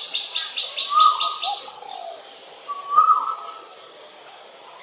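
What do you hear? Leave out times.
Wild birds calling.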